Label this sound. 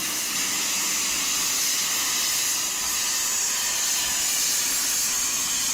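steam locomotive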